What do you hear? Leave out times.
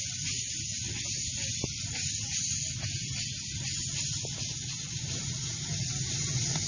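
Live-steam scale model of a Union Pacific Challenger locomotive hissing steadily as steam escapes from it, over a low steady rumble.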